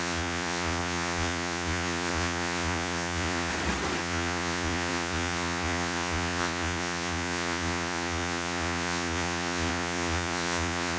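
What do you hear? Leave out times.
Steady rain, an even hiss with a low pulsing rumble beneath it. A few light knife taps on a plastic cutting board stand out here and there.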